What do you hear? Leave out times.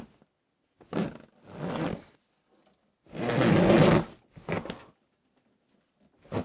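Zipper along the seam of an IsoVox 2 portable vocal booth's fabric-covered foam panels, pulled in about eight short, halting tugs with quiet gaps between them.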